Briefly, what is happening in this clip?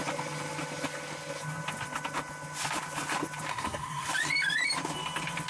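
Duvet and bedding rustling and flapping, with soft knocks, as a duvet is shaken out and spread over a bed.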